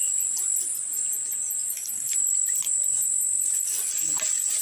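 Steady high-pitched chorus of insects in swamp vegetation, with a couple of faint sharp clicks, one near the middle and one near the end.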